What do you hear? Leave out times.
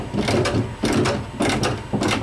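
A small folding table rocking under people's hands.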